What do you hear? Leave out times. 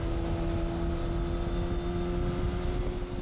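Kawasaki ZX10R superbike's inline-four engine cruising at steady revs.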